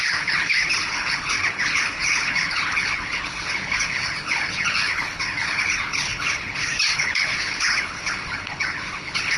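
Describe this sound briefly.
A large flock of crows flying overhead, many birds cawing at once in a dense, unbroken chorus.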